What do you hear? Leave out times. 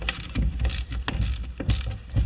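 Ratchet wrench clicking and loose metal parts clinking as bolts come off the brake assembly of a lawn tractor transaxle, with irregular knocks of the housing against the bench.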